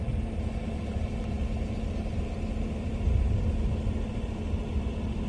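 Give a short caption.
A vehicle engine idling with a steady hum, over an uneven low rumble.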